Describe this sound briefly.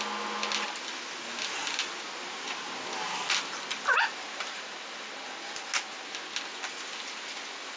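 Small clicks and rustles of hands working scooter wiring and wire nuts.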